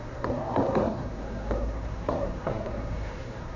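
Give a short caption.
Pen tapping and sliding on the glass screen of an interactive smart board during handwriting.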